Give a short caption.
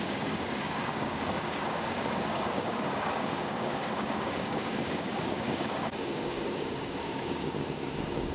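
An uncontrolled jet of water from a sheared high-pressure fire hydrant, a steady loud rushing spray.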